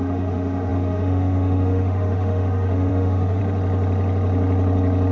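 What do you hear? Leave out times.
Lamborghini Urus Performante's twin-turbo 4.0-litre V8 idling through its exhaust at a raised, steady cold-start idle.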